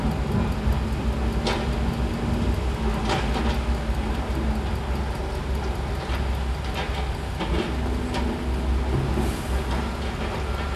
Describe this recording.
Recorded from the 5th floor of my apartment, in Barra, Salvador in Brazil. The seemingly never ending roadworks are in full swing in this World Cup 2014 host city. There are growing doubts that they will be finished in time. They say that all will be completed, but in the Brazilian way. With the paint still wet....The roadworks can be heard, as always, along with the omnipresent shore-break. The thunder is starting to roll in, as we are now in the rainy season. The ominous soundscape mirrors the growing unrest in the country, at this; "their" World Cup. Only 20 days to go.....